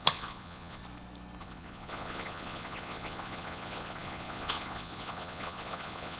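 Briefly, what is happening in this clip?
Kitchen cooking sounds: dishes, a pan and utensils clink and knock now and then over a steady low hum.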